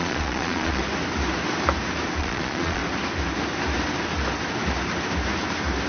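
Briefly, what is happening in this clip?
Steady rain, an even hiss with a low pulsing rumble beneath it. A few light knife taps on a plastic cutting board stand out here and there.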